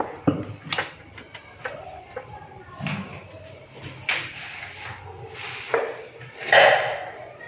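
Hands handling painting supplies on a desk: a few sharp knocks and clicks, the first and one of the loudest right at the start, then several short rustling scrapes, the loudest about six and a half seconds in.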